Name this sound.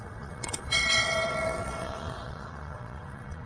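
bell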